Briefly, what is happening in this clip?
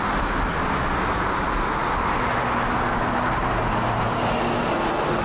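Steady road traffic noise.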